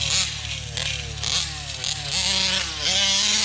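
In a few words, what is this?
RC car engine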